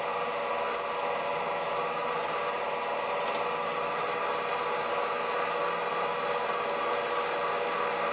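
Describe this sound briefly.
Metal lathe running, its cutting tool turning and boring aluminum stock: a steady machine whine with a hiss of cutting.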